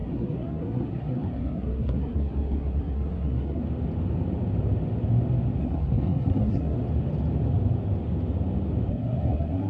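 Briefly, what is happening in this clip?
Scania DC12 inline-six diesel (380 hp) of a rear-engined Scania K380 coach, heard from inside the cabin while under way.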